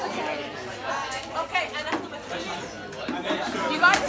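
Indistinct chatter: several voices talking over one another.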